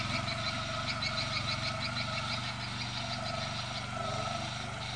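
Firman FTL 620 mini tiller's engine running steadily while its tines work the soil. A fast, high chirping repeats over it, pausing for about a second near the end.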